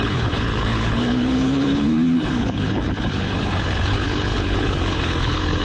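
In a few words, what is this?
motorcycle engine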